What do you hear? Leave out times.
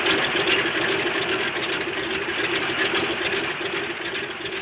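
Propeller airplane's piston engine running, a rough, rapid pulsing over a steady hum.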